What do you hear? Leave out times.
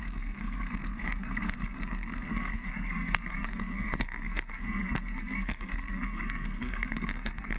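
Wind rushing over an action camera and mountain bike tyres rolling over a dirt trail, a steady rumble broken by sharp knocks and rattles as the bike goes over bumps.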